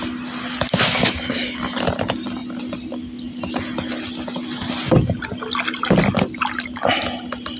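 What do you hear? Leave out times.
Water lapping and small splashes against a plastic kayak hull, with scattered knocks and clicks from handling the boat and fishing gear. A faint steady low hum runs underneath.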